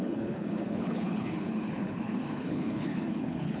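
Steady low rumble of indoor background noise, with a faint murmur of voices mixed in.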